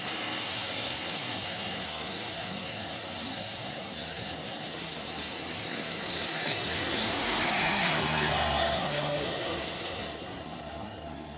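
Single-engine light propeller aircraft at full takeoff power, a steady engine-and-propeller drone. It swells to its loudest about eight seconds in as the aircraft passes close by, then its pitch drops as it moves away.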